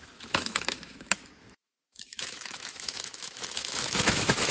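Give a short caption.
Popcorn being shaken in a clear plastic bag with its seasonings: the plastic crinkles and the popcorn rustles and crunches against it. The noise comes in long stretches, with several short breaks and a quiet gap later on.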